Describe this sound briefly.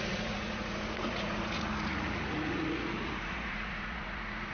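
Off-road 4x4's engine idling steadily.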